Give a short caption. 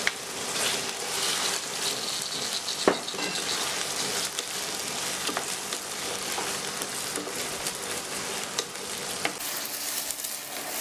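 Chicken pieces, onions and chopped tomatoes sizzling in hot oil in a wok, with a wooden spatula scraping and clicking against the pan as the mix is stirred.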